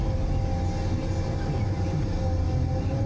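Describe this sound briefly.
Multidocker cargo-handling crane running as its log grapple is lowered onto stacked pulpwood in a ship's hold: a steady low drone with two steady whining tones above it.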